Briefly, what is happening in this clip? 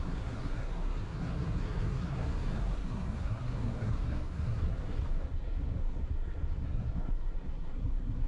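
Double-decker bus running, heard from inside on the upper deck: a steady engine-and-road rumble, with the engine's pitch rising and falling as the bus speeds up and slows.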